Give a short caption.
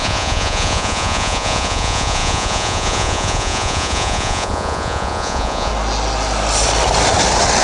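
Wind rushing over an action camera's microphone and road noise from a road bike riding along a road, heard as a steady low rumble and hiss.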